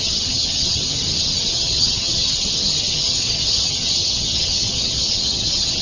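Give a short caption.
A chorus of cicadas buzzing in a dense, steady, high-pitched drone that never lets up.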